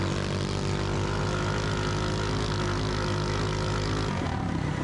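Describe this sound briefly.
Mini bike's small single-cylinder four-stroke engine running hard.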